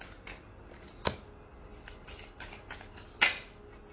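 Tarot cards being drawn and handled by hand: faint small ticks and rustle, with two sharp card clicks, one about a second in and a louder one a little past three seconds.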